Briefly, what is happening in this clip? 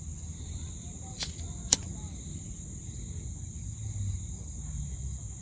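Steady insect chorus holding two constant high pitches, over a low rumble.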